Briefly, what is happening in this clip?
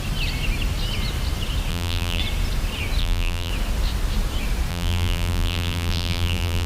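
Small forest birds chirping and twittering on and off.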